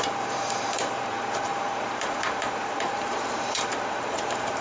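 Small, irregular clicks and ticks of a precision screwdriver working the top-cap screw into the small metal parts of a WLToys V913 rotor head, with a faint steady hum underneath.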